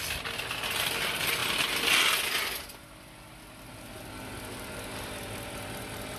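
A loud rushing hiss for about three seconds, then the Mercedes ML63 AMG's 6.2-litre V8 idling steadily with the hood open: nice and quiet, ticking like a typewriter.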